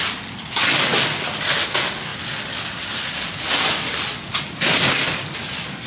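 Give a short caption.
Packages being handled and tossed into a bin.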